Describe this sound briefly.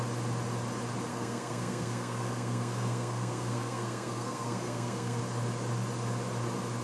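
Steady low mechanical hum from a ShopBot desktop CNC router.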